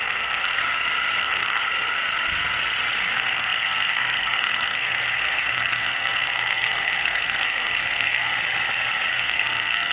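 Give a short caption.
Motor-driven rotisserie spit drive running steadily, a constant mechanical hum with a high whine over it.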